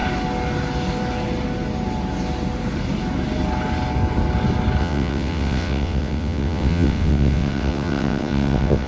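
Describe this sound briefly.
US Coast Guard MH-65 Dolphin helicopters running on the ramp: a loud, steady whine from their twin turboshaft engines and rotors over a dense rumble, with the pitched tones fading in and out as the helicopters move.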